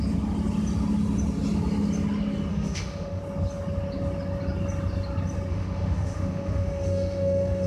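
Komatsu PC200-8MO excavator's diesel engine running under load with a steady low drone, joined about two seconds in by a steady higher whine from the hydraulics as the boom lifts a concrete block off a dump truck.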